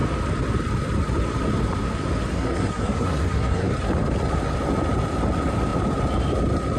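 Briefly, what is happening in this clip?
Yamaha motorcycle cruising steadily at about 48 km/h: wind rushing and buffeting over the handlebar-mounted phone's microphone, with the bike's engine running underneath and a thin steady high-pitched tone.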